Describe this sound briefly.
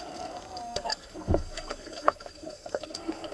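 Underwater sound picked up by a diver's action camera: a steady wash of water with many scattered sharp clicks and crackles.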